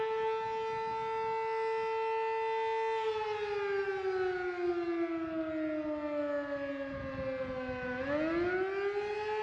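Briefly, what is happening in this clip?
Sterling Model M three-phase outdoor warning siren sounding the attack signal, very loud.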